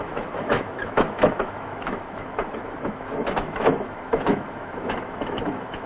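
Metal ammunition feed chutes being hooked back onto an Emerson aircraft gun turret: a scattered series of sharp metallic clicks and clanks at irregular intervals, over a steady hiss.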